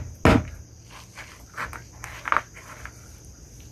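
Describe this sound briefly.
Heart-shaped naphthalene mothballs crushed in a gloved hand.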